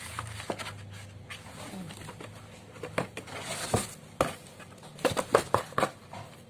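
A cat scrabbling and rolling inside a cardboard box: its claws scratch and scrape the cardboard and rustle crumpled paper in irregular scratches and clicks. These come thicker and louder from about halfway through.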